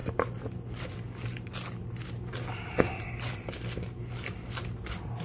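A fork tossing tuna salad with shredded lettuce and carrots in a bowl: quick, irregular rustling and crunching of the leaves, with one sharper click about two and a half seconds in. A steady low hum runs underneath.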